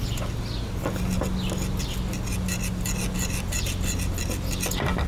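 Thin steel wire scraping and ticking faintly as it is run in and out of the small ports of a Subaru/Robin small-engine carburetor body, to clear passages clogged by old gasoline. A low steady hum lies underneath.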